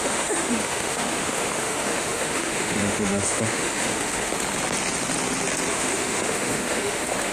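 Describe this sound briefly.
Heavy rain falling steadily, heard from under an umbrella.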